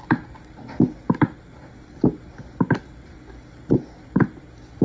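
Bottle of Sweet Baby Ray's honey barbecue sauce being squeezed into a bowl, sputtering out in about ten short, sharp, irregular squelching pops.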